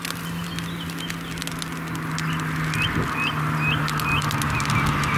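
Toyota GT86's flat-four engine running at a steady low note as the car approaches, growing louder towards the end. Around the middle a bird calls a quick series of short rising chirps.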